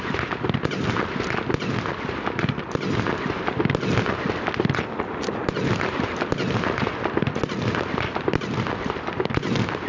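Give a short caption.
Geisha Event Immortal Gold, a 100-shot 30 mm fireworks cake, firing in an unbroken rapid run of shot launches and bursts over steady crackling.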